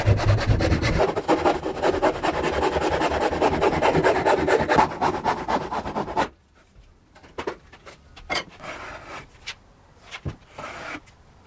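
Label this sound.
handsaw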